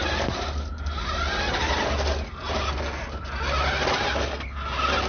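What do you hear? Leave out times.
Land Rover Defender-style RC crawler's small electric motor and gearbox whining in short stop-start bursts as it is driven, with its tyres on brick paving.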